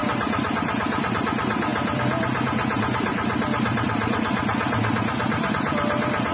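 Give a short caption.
Kuliglig, a Filipino hand-tractor cart, its engine running steadily with an even, rapid chug that does not let up.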